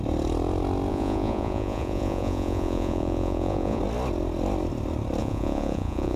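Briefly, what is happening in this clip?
Dirt bike engine heard from on board, revving up and down as the rider works the throttle along a rough trail, with occasional knocks and rattles from the bike over bumps.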